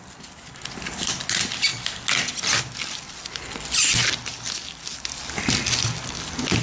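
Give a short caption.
Plastic shrink wrap being torn and peeled off a cardboard board-game box: irregular crinkles and sharp rips.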